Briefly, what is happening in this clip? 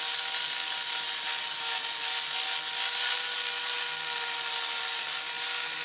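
Electric angle grinder with a flap disc sanding down an old metal spanner to clean it up: the motor runs steadily with a whine over a rasping hiss, its pitch wavering slightly as the work is pressed against the disc.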